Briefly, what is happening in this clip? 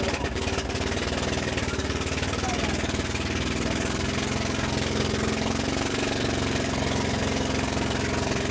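Engine of a wooden outrigger passenger boat (bangka) running steadily, an even, loud drone heard from on board.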